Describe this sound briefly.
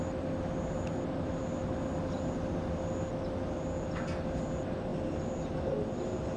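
Road traffic noise.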